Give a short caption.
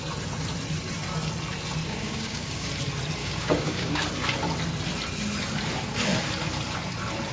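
Used engine oil pouring in a steady stream from a truck's oil-pan drain hole into a drain pan.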